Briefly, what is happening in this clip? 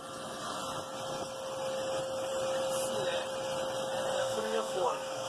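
Steady machinery hum of running refrigeration equipment: an even whir with one constant tone held throughout.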